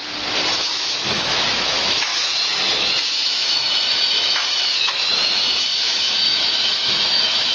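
Packaging-line machinery running steadily: a continuous mechanical hiss with a high whine, which dips briefly in pitch about four and a half seconds in.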